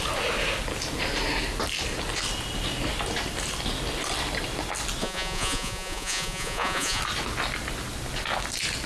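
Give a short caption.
A person eating rice and egg masala by hand, close to the microphone: irregular chewing and wet mouth smacks mixed with the soft clicks of fingers working the food on a metal plate.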